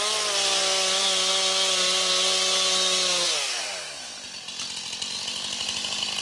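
Chainsaw revving sharply up to full speed and running steady for about three and a half seconds, then dropping in pitch and running on at a lower speed while cutting into a tree.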